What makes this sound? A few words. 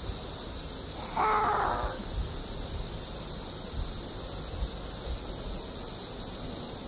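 insects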